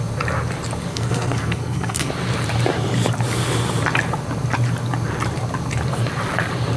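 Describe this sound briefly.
Boxer mother licking and mouthing her newborn puppy to clean it: irregular wet licking, smacking and chewing clicks, over a steady low hum.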